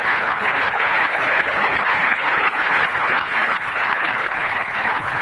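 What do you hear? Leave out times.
Audience applauding steadily, a dense continuous patter of many hands clapping.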